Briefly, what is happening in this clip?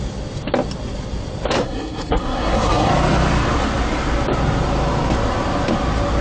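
Car cabin sound in slow night traffic: a steady low rumble with a few sharp knocks.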